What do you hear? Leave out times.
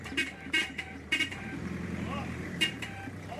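A van's engine running loud as it drives up close and passes.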